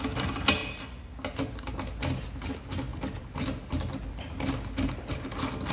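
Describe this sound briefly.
Irregular small metallic clicks and taps from handling a scooter engine's aluminium crankcase and its small parts, with a low steady hum beneath.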